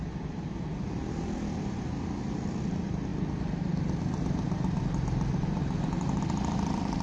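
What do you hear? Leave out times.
Outdoor city street noise with a steady low traffic rumble.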